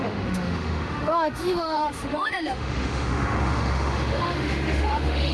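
A road vehicle going by close at hand: a low engine drone and rushing tyre noise swell up about halfway through.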